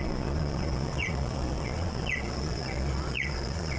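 A bird calling a short, falling chirp about once a second, four louder chirps with fainter ones in between, over a faint steady high whine and low background rumble.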